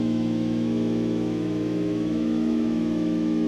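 iFlight Chimera 4 quadcopter's brushless motors and propellers whirring in flight, a steady multi-toned whine whose higher tones waver as the throttle shifts.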